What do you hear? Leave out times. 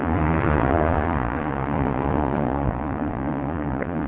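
Steady wind rush on the microphone with the rumble of an electric unicycle's tyre rolling over a dirt and gravel track.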